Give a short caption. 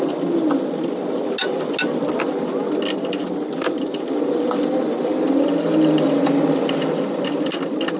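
Metal engine parts being handled and fitted by hand: a bracket and fittings clinking against the engine casing, with several sharp metallic clicks over a low steady background.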